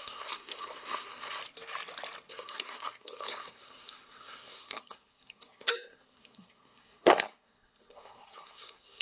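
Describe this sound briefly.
Water poured from a plastic bucket and scoop into a basin and shelled tamarind washed by hand in it, splashing and sloshing in several spells. A few sharp knocks of the containers.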